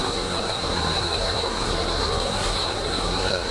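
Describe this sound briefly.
Bajaj Dominar 400's single-cylinder engine running steadily at cruising speed, heard from the rider's seat with wind rushing over the microphone.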